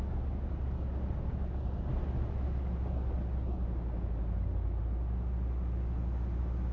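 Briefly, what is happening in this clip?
Ram 2500 Power Wagon pickup driving slowly up a dirt track: a steady low engine drone with tyre noise over gravel, holding an even level throughout.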